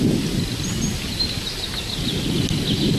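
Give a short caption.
Small birds chirping and singing in the trees.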